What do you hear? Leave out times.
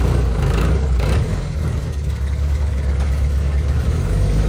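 UAZ-469B four-cylinder petrol engine running, heard from inside the cab, revving up and dropping back several times as the vehicle is driven and manoeuvred.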